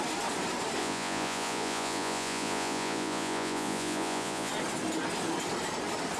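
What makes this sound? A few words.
steam train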